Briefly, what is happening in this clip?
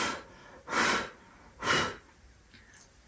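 A person blowing short puffs of air by mouth onto wet pouring paint to push it across the canvas toward the edge.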